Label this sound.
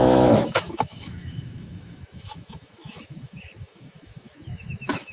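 animal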